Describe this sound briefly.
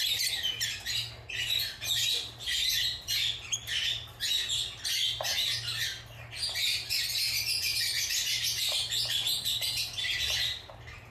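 Lovebirds chattering: a continuous stream of rapid, high-pitched shrill chirps and squawks with no pauses.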